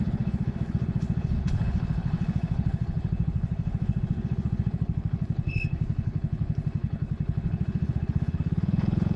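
A vehicle engine running steadily: a low rumble with a fast, even pulse. A brief high chirp about five and a half seconds in.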